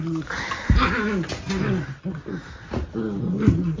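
Dalmatians whining and grumbling, a run of short bending calls about every half second.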